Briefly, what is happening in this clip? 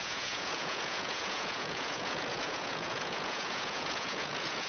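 Engine and propeller of a TL-Sting ultralight running at taxi power, heard from right above the cowling in the propeller's slipstream: a loud, steady noise with no clear pitch.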